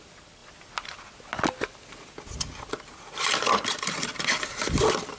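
Cardboard oil-filter box being handled and opened: a few sharp clicks, then about two seconds of rustling and scraping as the metal filter is slid out, with a low knock near the end.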